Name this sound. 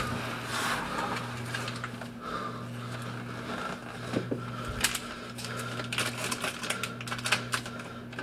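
clicking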